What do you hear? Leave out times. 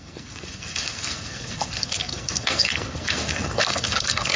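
Yellow Labrador chewing a tomato.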